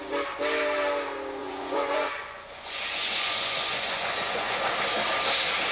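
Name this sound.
steam locomotive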